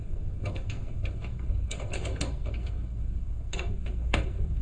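Light clicks and ticks of a screwdriver and fingers working the two screws that hold a cooling fan in a metal instrument chassis, loosening them, in three short clusters.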